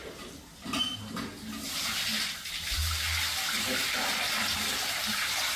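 Water poured from a brass pot over a black stone statue, splashing steadily onto the statue and its stone plinth. The pouring builds from about one and a half seconds in, after a single knock about half a second in.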